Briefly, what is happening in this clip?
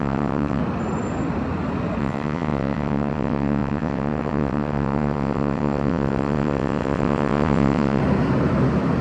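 Steady road traffic: cars and motorbikes driving past.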